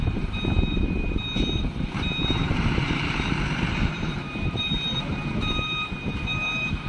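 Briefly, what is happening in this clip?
A cargo truck's reversing alarm beeping over and over as the truck backs up, over the low rumble of its diesel engine.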